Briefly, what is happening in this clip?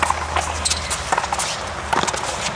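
Tennis racquets striking the ball back and forth in a baseline rally on a hard court.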